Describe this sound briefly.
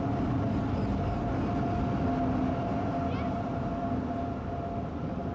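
Tram 2000 tram rolling past close by and pulling away along the street rails.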